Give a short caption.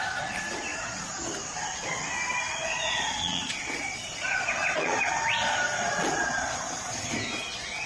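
Roosters crowing several times at varying distances, with small birds chirping and trilling in between.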